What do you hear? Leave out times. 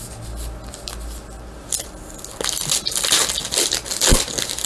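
A foil wrapper on a pack of 1999 Upper Deck SP Authentic basketball cards is torn open and crinkled.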